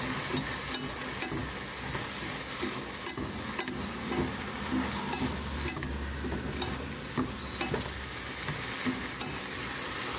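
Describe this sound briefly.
Eggplant slices sizzling as they are stir-fried in a pan, wooden chopsticks turning them over and clicking against the pan.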